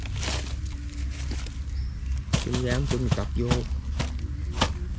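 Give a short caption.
Wire-mesh snake trap being handled, giving a run of sharp clicks and rattles through its plastic covering, over a steady low background hum.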